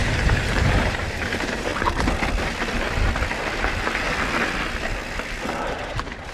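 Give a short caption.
Lapierre 27.5-inch mountain bike ridden along a dirt and rock trail: tyre noise and the bike knocking and rattling over bumps, under an uneven low rumble.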